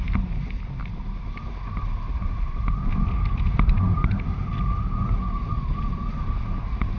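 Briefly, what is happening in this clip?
Wind buffeting a GoPro mounted on the strut of a flying 14 m Switchblade kite.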